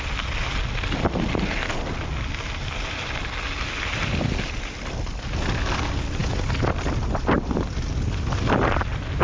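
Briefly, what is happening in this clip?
Heavy wind rush buffeting a helmet camera's microphone as a mountain bike descends a rough dirt trail, with frequent rattles and knocks from the bike going over bumps.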